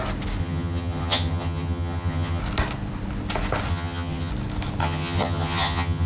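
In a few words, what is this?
canvas film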